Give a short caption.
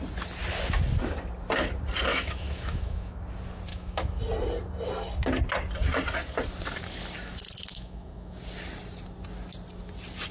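Scattered clicks, clacks and knocks of a Bosch GTS 635-216 table saw's clear plastic blade guard and lever clamps being handled and fitted over the blade.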